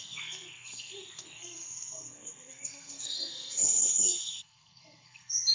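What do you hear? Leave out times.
Birdsong: several birds chirping and trilling in quick high calls over a faint low steady hum.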